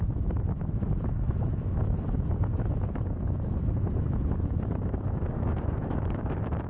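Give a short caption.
Wind buffeting the microphone of a camera held outside a moving car, over a steady rush of road and engine noise.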